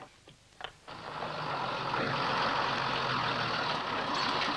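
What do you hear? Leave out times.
A few light clicks.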